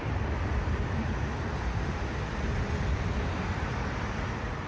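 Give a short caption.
A twin-engine jet airliner landing and rolling out on the runway, heard across the airfield as a steady, even engine rumble.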